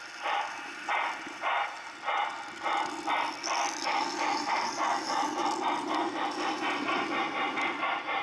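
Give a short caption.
Steam locomotive chuffing as it gets under way, most likely from a sound-equipped model locomotive.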